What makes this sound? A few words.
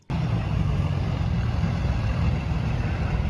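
bus engine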